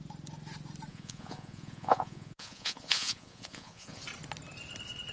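Potato being peeled and cut against a bonti, the fixed curved blade of an Indian floor cutter, with a few sharp knocks and taps about two and three seconds in. Near the end comes a long high whistle-like call.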